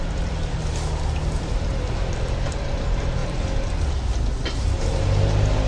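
Lawn-equipment engine running steadily, its hum growing louder about five seconds in, over a steady hiss with a few faint clicks.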